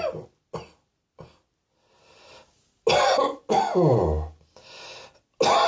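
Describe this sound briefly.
A person coughing over and over in fits: runs of short, rapid coughs, with brief quieter pauses between the fits.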